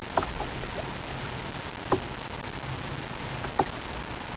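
A few faint, short taps, four in about five seconds, over a low steady wash of wind and sea around a kayak.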